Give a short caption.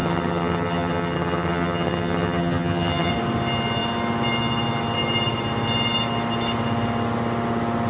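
Steady electric hum of a large hydraulic car-crushing press's pump unit running, waiting to press.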